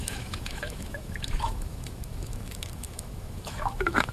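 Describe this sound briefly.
Wood campfire crackling, with sharp pops from the burning logs scattered throughout and a few louder snaps.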